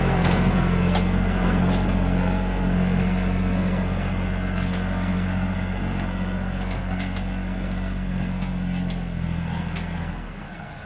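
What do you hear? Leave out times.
Compact tractor engine running steadily as the tractor drives through the undergrowth clearing a path through tall grass.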